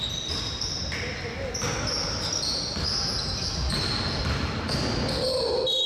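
Live basketball play on a gym court: the ball dribbling and bouncing while sneakers squeak briefly and often on the floor, with players' voices in the background.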